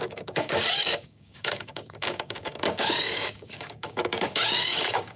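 Cordless driver backing out the screws of a Maxxair roof fan's housing in three short runs, its motor whine rising and falling with each screw.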